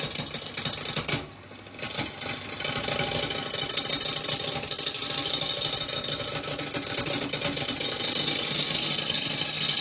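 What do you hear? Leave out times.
Wood lathe spinning a firewood blank while a hand turning tool cuts it down to a cylinder: a loud, rapid chattering rasp of steel cutting wood.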